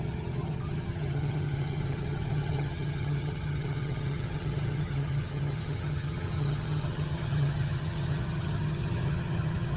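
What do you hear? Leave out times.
Farmtrac 6050 4WD tractor's diesel engine running steadily while it pulls a rotavator through flooded mud.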